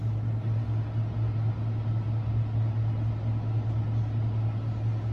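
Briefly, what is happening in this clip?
Steady low hum with a faint even hiss behind it: constant background room noise.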